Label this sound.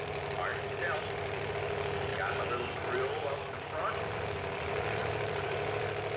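race car engine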